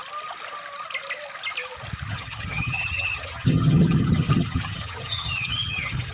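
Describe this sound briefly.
Brown-chested jungle flycatcher singing a steady string of short whistled notes, quick trills and rising and falling sweeps over trickling stream water.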